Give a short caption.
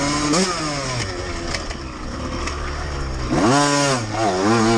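2002 Honda CR125R two-stroke single-cylinder engine ridden hard, its pitch rising and falling over and over as the throttle is opened and closed and gears are changed. Occasional short knocks come through over the engine.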